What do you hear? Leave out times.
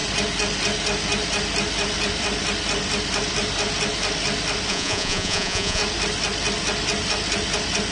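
CO2 laser engraver running.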